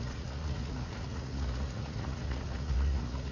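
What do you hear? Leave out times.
Pot of doenjang soup with bangpung greens at a rolling boil: steady bubbling and popping over a low steady hum, with a couple of brief low thumps.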